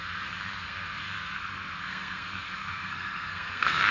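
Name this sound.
motorcycle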